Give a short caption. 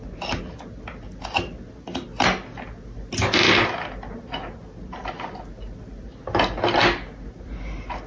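Hands sorting a diamond painting kit into small plastic storage containers: irregular clicks and taps of containers and lids, with a few short rustles of drill bags.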